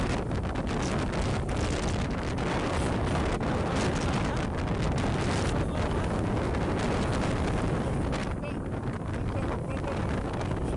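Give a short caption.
Strong wind buffeting a phone's microphone.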